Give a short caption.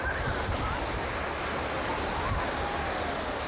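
Small Black Sea waves breaking and washing up the sand, in repeated swells over a steady hiss.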